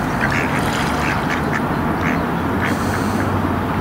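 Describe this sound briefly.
Waterfowl calling.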